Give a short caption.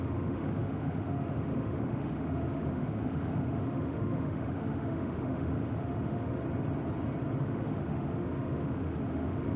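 Heavy diesel engine running steadily, a constant drone heard from inside a truck cab.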